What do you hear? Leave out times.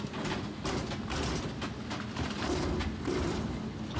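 A rear-loader garbage truck's bin lift tipping a large wheeled bin into the hopper, with repeated loud bangs and clatter as the bin is emptied, over the steady hum of the truck's engine and hydraulics.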